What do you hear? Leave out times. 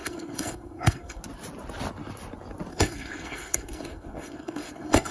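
A short-handled, welded spring-steel axe chopping into firewood rounds and splitting them.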